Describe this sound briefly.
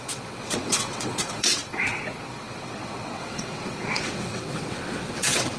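Needle-nose pliers and small metal parts clicking against an outboard motor's powerhead as a plugged passage is probed: about four sharp, irregularly spaced clicks with faint handling noise between.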